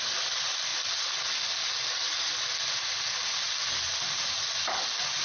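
Mixed vegetables frying over a low flame in a wok while a slotted metal spatula stirs them: a steady sizzling hiss, with one brief knock about four and a half seconds in.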